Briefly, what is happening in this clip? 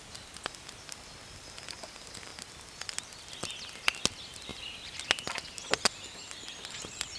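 Birds singing outdoors in short chirpy trills, heard now and then, over a steady faint outdoor background with irregular light ticks and taps throughout.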